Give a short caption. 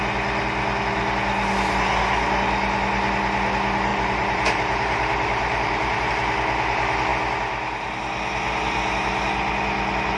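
KATO truck crane's diesel engine running steadily close by, a constant, even drone.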